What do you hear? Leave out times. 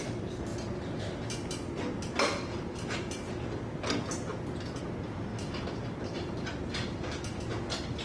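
Metal clinking and knocking as stainless exhaust parts and hand tools are handled and fitted.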